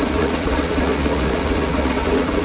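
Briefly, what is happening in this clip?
Pontiac G8 GXP's LS3 V8 idling steadily, freshly started on a newly installed, bigger hydraulic roller cam with new lifters and valve springs.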